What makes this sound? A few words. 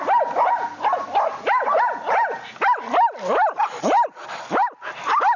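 dog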